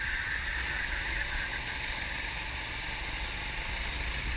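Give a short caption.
Racing kart engine running steadily, heard from onboard the kart as it laps the track.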